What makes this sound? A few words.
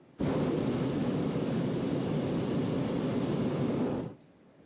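balloon burner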